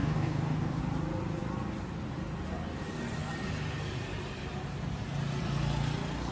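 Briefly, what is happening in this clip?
Road traffic.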